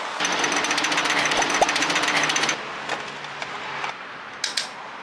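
Rapid mechanical clattering for about two seconds, then a few light clicks as a car's fuel flap and filler cap are opened at a petrol pump.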